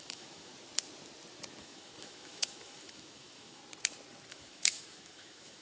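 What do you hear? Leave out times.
Small kindling fire crackling as dry grass tinder and thin twigs catch, with irregular sharp pops and snaps.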